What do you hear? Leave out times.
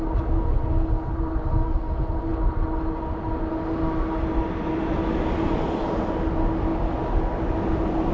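Electric bike motor whining steadily at cruising speed, as a hum of several fixed tones, over wind rushing across the microphone and tyre and road noise.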